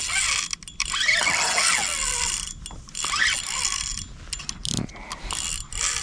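Fishing reel's drag ratcheting as line is pulled off by a running fish.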